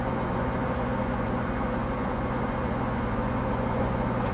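Steady background hum and hiss with no distinct events, and a short click right at the end.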